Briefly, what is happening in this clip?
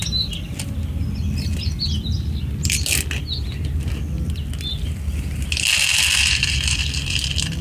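Small birds chirping over a low steady outdoor rumble.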